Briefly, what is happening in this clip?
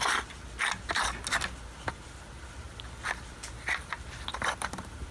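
A kitten pawing and nosing at a plastic treat-puzzle toy: small plastic clicks, scrapes and crunches from the toy and its dry kibble.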